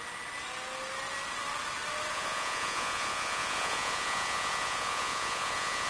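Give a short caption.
12-volt centrifugal blower fan spinning up on full voltage from a molex lead.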